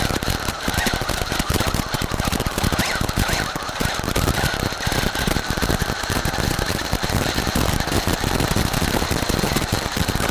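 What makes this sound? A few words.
radio static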